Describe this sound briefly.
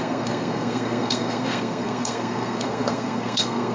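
Metal grill tongs clicking, about five short, sharp clicks at irregular intervals over a steady low hum.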